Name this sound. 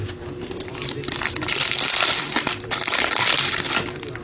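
foil wrapper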